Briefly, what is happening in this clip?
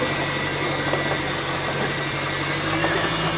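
Jeep's engine running steadily at low speed, heard from inside the cabin, with small clicks and rattles as it drives over a rough gravel track.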